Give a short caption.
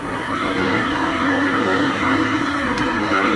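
Motorcycle engine running while riding.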